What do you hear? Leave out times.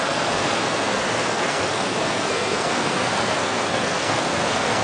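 Steady wash of splashing water from finswimmers kicking in bi-fins as they race down the pool.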